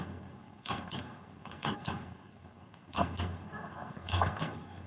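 Computer mouse button clicking in pairs, pressed and released for each pen stroke while letters are drawn by hand on an on-screen whiteboard. The clicks are sharp and come about a quarter second apart, roughly one pair a second.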